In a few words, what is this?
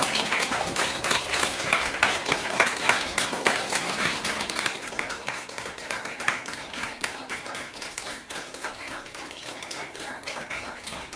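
applause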